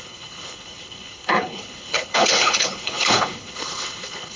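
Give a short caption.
A few irregular knocks and clatters of a log being shifted and turned by hand on a portable sawmill's steel bed against the log stop.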